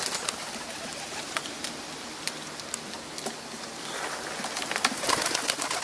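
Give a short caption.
A flock of doves and pigeons cooing, with many quick wing flaps and clatters as birds take off and land.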